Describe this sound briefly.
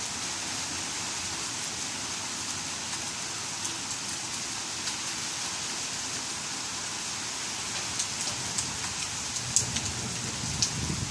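Steady summer rain falling on tree leaves and a wet path, an even hiss.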